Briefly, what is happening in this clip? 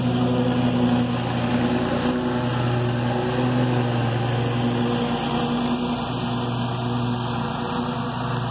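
Scag Tiger Cat II zero-turn mower mowing, its engine running steadily.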